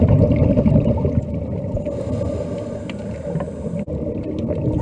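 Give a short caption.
Underwater sound as a scuba dive begins.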